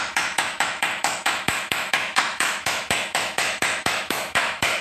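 Rapid, even hammer taps, about four a second, driving an old wooden stick in as a wedge beside a PVC pipe where it enters a wall, to hold the pipe firm. The tapping stops near the end.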